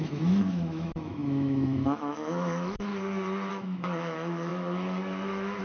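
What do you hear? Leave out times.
Rally car engines being driven hard, revving up through the gears with repeated sharp drops in pitch at each lift or shift.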